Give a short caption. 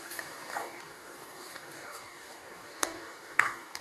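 Serving spoon clinking and tapping against bowls as fruit salad and ice cream are dished up: scattered light clicks and knocks at uneven intervals over a steady faint hiss.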